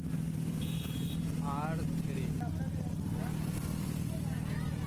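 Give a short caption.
Motorcycle engines running steadily at low speed in street traffic, a continuous low rumble with voices calling over it now and then.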